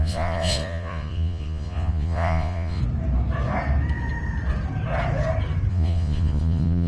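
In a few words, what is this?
rooster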